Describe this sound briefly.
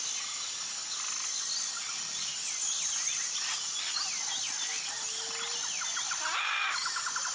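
Rainforest ambience: assorted birds calling and chirping over a steady high insect chorus.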